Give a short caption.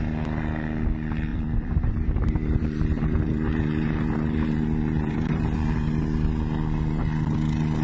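A Eurocopter EC145 helicopter's rotor and twin turboshaft engines run loud and steady with a constant droning hum as it closes in and hovers just beside the slope.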